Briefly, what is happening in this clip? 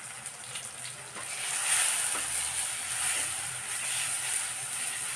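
Sliced onions and whole spices sizzling in hot oil in a stainless steel kadai.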